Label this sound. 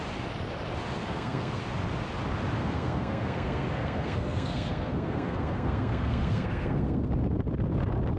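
wind noise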